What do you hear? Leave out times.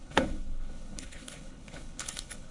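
Magic: The Gathering cards being handled and laid down.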